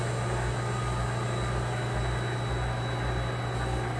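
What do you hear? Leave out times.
Vevor MX400 mini lathe running steadily under a facing cut on bar stock: a steady motor hum with a regular low pulsing and a thin high whine.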